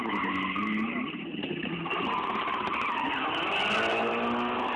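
Car drifting on a track: its engine revs hard, pitch rising and falling repeatedly, while its tyres squeal through the slide.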